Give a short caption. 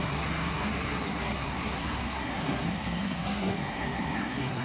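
Diesel engine of a concrete mixer truck running as the truck moves, a steady drone with a low hum.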